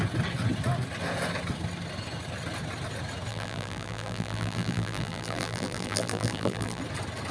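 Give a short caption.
Engine of a pile-driving rig's winch running steadily as the rig hoists a precast concrete pile, with a few sharp clanks.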